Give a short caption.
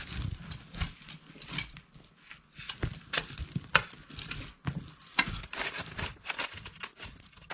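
Hand work in a dirt trench: irregular knocks, scrapes and crunching steps in soil, with no engine running.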